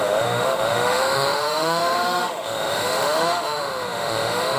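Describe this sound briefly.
A two-stroke chainsaw running with its engine speed rising and falling.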